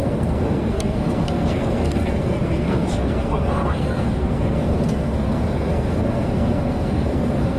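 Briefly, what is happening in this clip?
Steady low rumble of a motor coach travelling at road speed, engine and tyre noise heard inside the passenger cabin.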